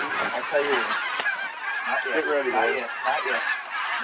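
A large flock of Canada geese honking as it flies low overhead, many calls overlapping in a continuous chorus.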